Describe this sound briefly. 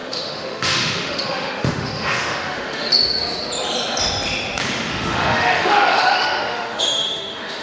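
Volleyball rally in an echoing sports hall: a handful of sharp smacks of the ball being hit, with players and spectators shouting.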